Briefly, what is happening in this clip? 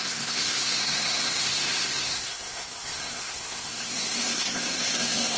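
Red Milwaukee angle grinder with a knotted steel wire brush, running steadily and scrubbing rust and scale off the face of an iron anvil: a harsh scratching over the motor's whine.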